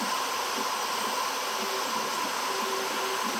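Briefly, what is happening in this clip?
CNC router spindle running steadily at high speed with a held whine while its bit engraves letters into a wooden board.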